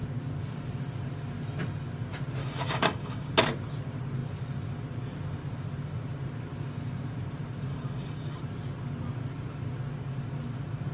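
A steady low hum, with two sharp clicks about three and three and a half seconds in, the second one louder.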